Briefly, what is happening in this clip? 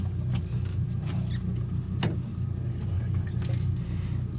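Twin outboard motors idling with a steady low rumble, with scattered sharp clicks and knocks on top.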